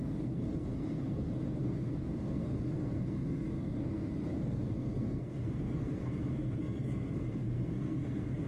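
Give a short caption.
Steady cabin noise inside a Boeing 737-800 on approach: a low rumble from its CFM56-7B jet engines and the air rushing past the fuselage, with a faint steady high tone over it.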